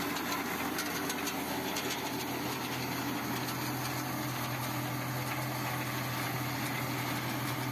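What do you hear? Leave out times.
Swaraj tractor's diesel engine running steadily under the load of a PTO-driven super seeder working paddy stubble.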